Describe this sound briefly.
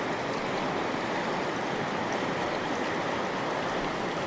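Flooded river rushing over rocky rapids.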